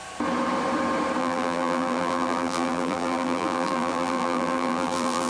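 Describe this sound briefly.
Abrasive sanding against a segmented wooden bowl spinning on a wood lathe, a steady hiss cut into two stretches.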